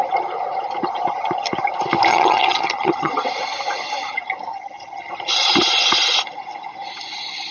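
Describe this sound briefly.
Scuba diver breathing underwater through a regulator, four slow breaths: a short, even hiss on each inhale.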